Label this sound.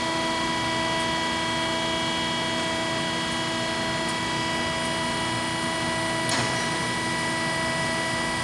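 band saw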